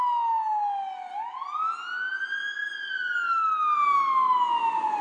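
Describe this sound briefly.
Fire truck siren falling slowly in pitch over truck and road noise.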